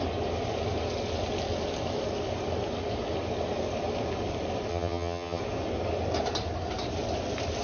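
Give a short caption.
Gas wok burner running at full flame with a steady rushing noise under a wok of sizzling stir-fry. A metal ladle stirs and scrapes in the wok and clinks against it sharply a few times.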